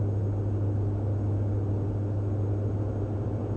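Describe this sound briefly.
Steady cabin drone of a Diamond DA42 NG's twin diesel engines, Austro AE300s running on Jet A, and their propellers in level flight: an even, low hum that holds constant.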